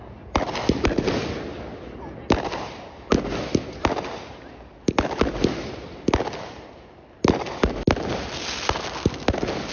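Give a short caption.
Aerial fireworks bursting.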